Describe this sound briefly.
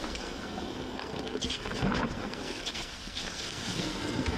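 Mountain bike descending a dry, loose trail: tyres crunching over dirt and stones while the bike rattles and knocks over bumps, with wind rumbling on the microphone.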